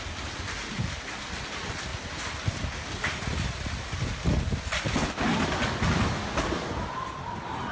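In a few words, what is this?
thunderstorm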